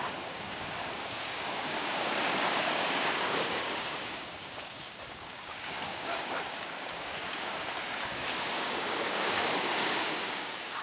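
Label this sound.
ocean waves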